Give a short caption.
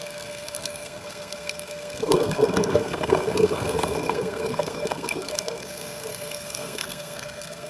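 Underwater.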